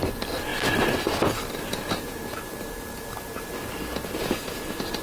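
Pleated RV window blind being handled as nylon string is threaded through the holes in its pleats: light crinkling and clicks, with a few sharper taps in the first second and a half and the loudest, a single sharp tap, about one and a half seconds in, then quieter handling.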